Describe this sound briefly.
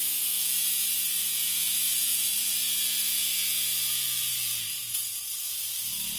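KTM 390 Duke's single-cylinder four-stroke engine pulling hard on a chassis dyno, rising in pitch through the gears with a sharp drop at each upshift, first through its stock exhaust.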